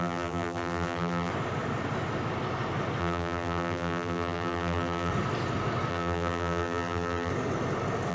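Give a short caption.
Passenger train running along the rails: a steady rumble of wheels and carriages.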